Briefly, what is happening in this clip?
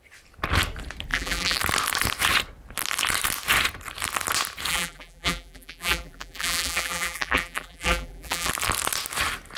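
Slime being squished, stretched and folded by hand.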